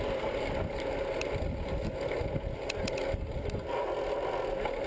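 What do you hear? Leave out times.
A bicycle riding along an asphalt road: steady road and wind noise with many small rattles as the bike and its metal rack jolt over the surface.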